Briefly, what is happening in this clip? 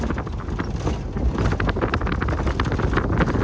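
Inside a moving bus: steady engine and road rumble with constant rattling and knocking from the cabin.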